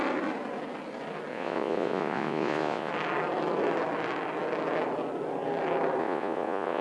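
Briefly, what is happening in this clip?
Jet noise from an F-14 Tomcat flying overhead.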